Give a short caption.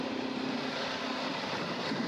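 Motorboat engine running steadily under way, its even drone mixed with a loud rush of wind and water.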